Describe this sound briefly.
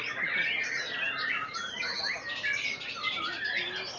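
White-rumped shamas (murai batu) in contest cages singing without pause: a dense, fast jumble of whistles, chirps and harsh notes from more than one bird at once.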